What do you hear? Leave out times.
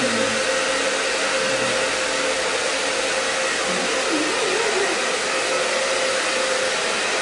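Handheld electric hair dryer blowing steadily, a rush of air with a steady hum underneath.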